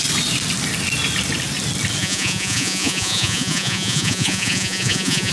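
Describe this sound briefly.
Beef steaks sizzling on a hot stone slab, a steady hiss, with birds chirping in repeated short bursts over it.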